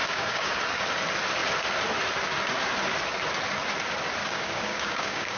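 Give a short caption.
HO scale model train with two steam locomotives running on the layout's track: a steady rattle of many small clicks from the wheels on the rails.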